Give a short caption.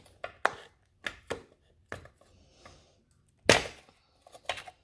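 Irregular plastic clicks and knocks as a hand works at a motorcycle's fuse box cover.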